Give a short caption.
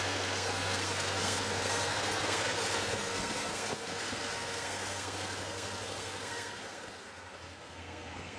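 South Shore Freight EMD GP38-2 diesel locomotives, whose 16-cylinder two-stroke engines make a steady low drone, pass close by with wheel and rail noise.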